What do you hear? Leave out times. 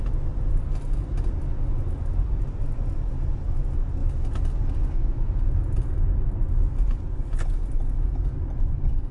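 Steady low rumble of a car driving on a wet road, heard from inside the cabin, with a few faint scattered ticks.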